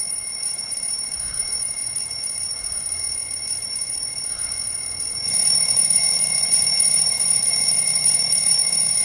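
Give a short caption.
Alarm clock ringing continuously with a steady, shrill high tone.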